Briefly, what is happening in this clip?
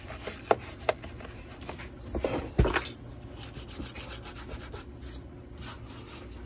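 Hands rubbing and knocking on the plastic shroud and parts of a Stihl TS 700/800 cut-off saw.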